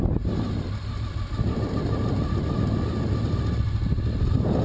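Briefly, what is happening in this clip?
Motorcycle engine running as the bike rides across a grassy field, heard from a microphone mounted on the bike, with wind noise over it.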